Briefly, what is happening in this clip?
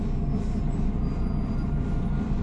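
Diesel city bus (Higer KLQ6129GQ2) heard from inside the passenger cabin: a steady low engine and road rumble, with a faint steady whine above it.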